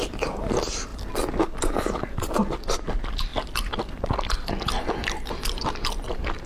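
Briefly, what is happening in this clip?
Close-up eating sounds: biting and chewing whole marinated prawns in their shells, a dense run of wet crackling clicks with louder mouthfuls now and then.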